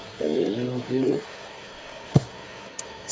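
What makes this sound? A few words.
pigeon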